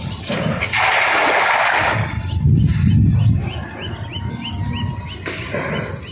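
A thrown cast net landing on the pond surface about half a second in, a spread hissing splash lasting about a second. After it, a bird calls in a quick series of short rising chirps.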